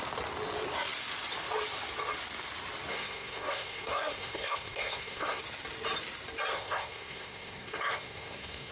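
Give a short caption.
Eggs sizzling in a hot skillet while a wire whisk stirs and scrambles them, the whisk tapping and scraping on the pan at irregular intervals.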